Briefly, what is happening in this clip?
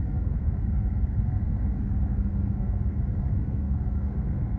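Container ship underway at sea: a steady low rumble with a constant low hum that stays even throughout.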